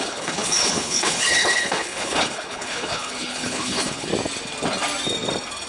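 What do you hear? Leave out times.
Passenger coaches rolling slowly past: a steady, irregular stream of wheel clacks and rattles as the wheels run over rail joints and the level crossing.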